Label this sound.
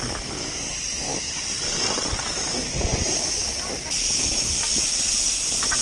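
snow gun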